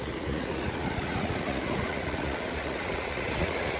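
Ocean surf breaking on a sandy beach: a steady rushing with a low rumble underneath.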